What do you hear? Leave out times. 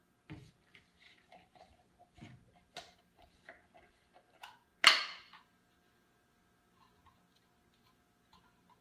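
Handling of a plastic Jif peanut butter jar.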